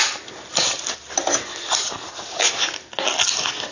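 White foam packing being worked off an electric scooter's handlebar: crinkling and rustling with a string of sharp clicks and taps, about one every half second.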